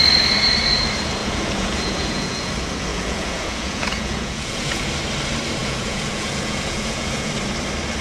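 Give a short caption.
DR class 01.5 express steam locomotive 01 0509 and its coaches running in with a low rumble, growing louder as it nears, under a steady high-pitched squeal from the train.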